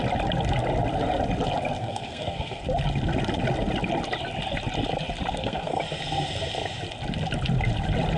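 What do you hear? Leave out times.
Scuba diver breathing through a regulator underwater: an uneven bubbling rumble of exhaled bubbles.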